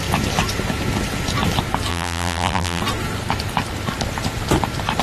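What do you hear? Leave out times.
A kitten licking paste from a squeeze-tube cat treat held in a hand: faint, irregular little licking and smacking clicks, coming in quick runs at times.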